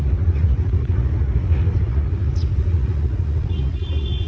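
Steady deep rumble of a moving vehicle's engine and road noise, heard from up on the roof of the loaded vehicle as it drives over a rough mountain road. Near the end a few faint high steady tones join in.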